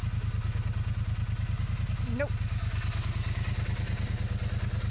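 Motorcycle engine idling: a steady, even, rapid low pulse.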